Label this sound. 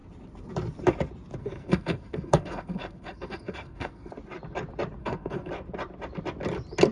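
ratchet wrench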